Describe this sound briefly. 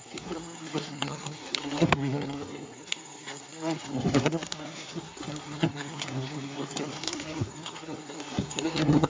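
Wasps buzzing close by, a swarm stirred up around their raided nest: a steady hum that swells loud several times as insects fly past, with light crunching steps on dry leaves.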